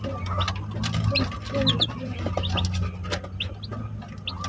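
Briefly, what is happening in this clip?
Newly hatched chicks peeping.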